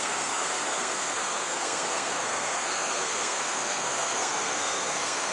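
Insects droning steadily, a continuous high-pitched buzz over a soft, even background hiss.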